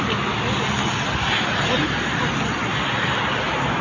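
Steady road traffic noise from cars passing on the road alongside, a continuous even hiss with no single vehicle standing out.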